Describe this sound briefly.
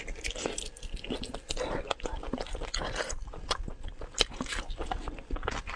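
Close-miked chewing and biting of saucy braised meat, with many irregular sharp smacks and clicks of the mouth throughout.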